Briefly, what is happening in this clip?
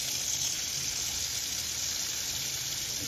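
Kitchen tap running a steady stream into a sink, splashing onto blocks of frozen cola with phones inside, with a few sharp knocks as the blocks are moved.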